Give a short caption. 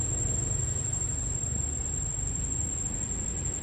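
Outdoor ambience: a steady high-pitched insect drone over a low rumble.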